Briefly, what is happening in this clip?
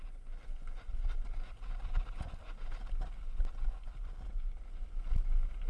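Continuous rumble of wind on an action camera's microphone while riding a Canyon Spectral AL mountain bike fast over gravel and dirt trail, with the rattle of the bike and many small knocks as it goes over bumps.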